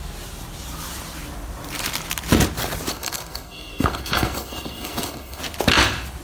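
Handling noise as sneakers and their box are moved about: a few knocks and thumps, the loudest a sharp knock about five and a half seconds in, over light rustling.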